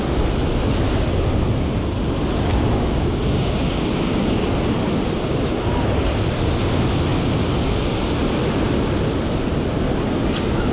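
Wind buffeting the microphone over the steady wash of surf at the water's edge, with a few faint clicks.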